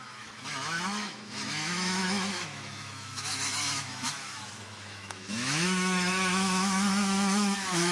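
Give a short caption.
Kawasaki KX80's two-stroke single-cylinder engine revving hard as the dirt bike is ridden, its pitch climbing through each gear and dropping at the shifts.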